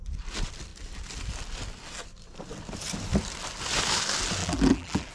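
Cardboard packaging scraping and rustling as an inner carton is pulled out of a shipping box, with a few dull knocks; the rustling is loudest about three and a half seconds in.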